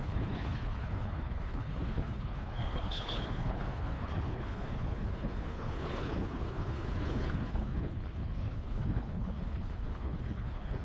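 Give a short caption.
Car driving along a road: steady engine and tyre noise.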